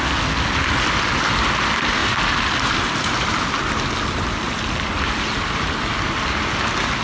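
Wet street ambience: a steady hiss of car tyres on a wet, slushy road, with a few faint scattered ticks.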